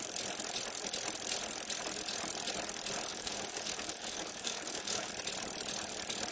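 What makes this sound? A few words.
bicycle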